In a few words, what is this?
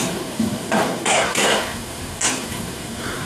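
telescope mount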